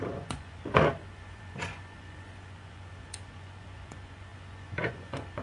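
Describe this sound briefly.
K'nex plastic rods and connectors being snapped together by hand: scattered sharp plastic clicks, about ten of them.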